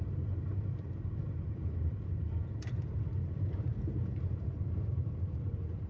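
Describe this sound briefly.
Car interior noise while driving on a rough dirt road: a steady low rumble of engine and tyres.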